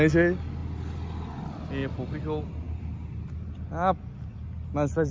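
A person's voice speaking in short phrases with pauses between them, over a steady low rumble.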